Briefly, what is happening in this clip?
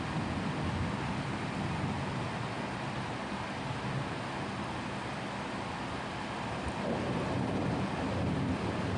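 Steady rain of a heavy thunderstorm.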